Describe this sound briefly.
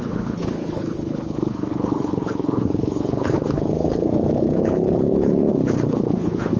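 An engine droning steadily.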